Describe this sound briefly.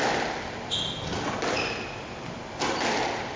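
Squash rally: a squash ball smacking off rackets and the court walls in repeated sharp hits, with sneakers squeaking in short high chirps on the wooden floor. There are two brief lulls between rallies.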